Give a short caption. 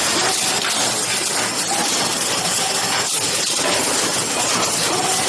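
Industrial production machine running: a steady loud mechanical din with repeated sharp clacks from its moving parts at uneven spacing.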